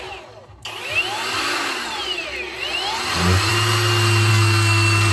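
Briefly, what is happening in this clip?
Cordless brushless angle grinder running.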